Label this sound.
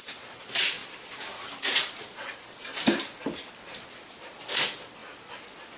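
dog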